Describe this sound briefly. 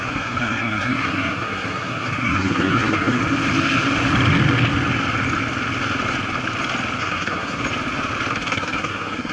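Dual-sport motorcycle engine running along a rough dirt trail, its level rising and falling with the throttle.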